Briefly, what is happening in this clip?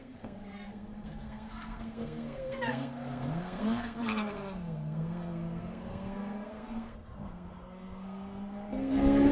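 Rally car engines revving hard around a tight course, their pitch climbing and dropping again and again with throttle and gear changes, sometimes two cars heard at once.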